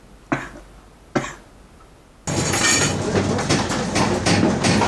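Two short coughs. About halfway, an abrupt change to the steady rumble and clatter of riding in the back of a moving van, with its load of metal ladder and tools rattling.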